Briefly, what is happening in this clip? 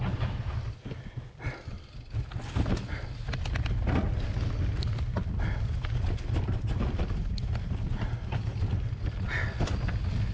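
Wind buffeting the camera microphone while a Giant Trance 3 mountain bike rides a dirt singletrack, with many short clicks and rattles from tyres and bike over the leaf-covered ground.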